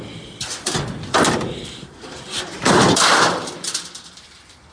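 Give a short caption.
Thin steel sheet-metal cabinet panels being wrenched, bent and knocked about, making rattling bangs and clatter in several bursts.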